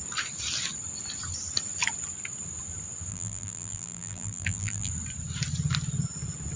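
Insects chirring with a steady, high-pitched, continuous drone, faint, with a few soft scattered clicks and a low rumble that swells briefly a little past halfway.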